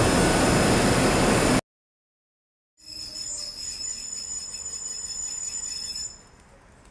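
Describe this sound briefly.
Overhead travelling crane carrying a completed steel bridge girder.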